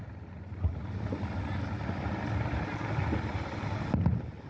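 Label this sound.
fireworks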